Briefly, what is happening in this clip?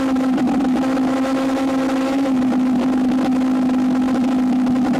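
Small pulse jet engine of about 2.25 lb thrust running: a loud, steady buzzing drone.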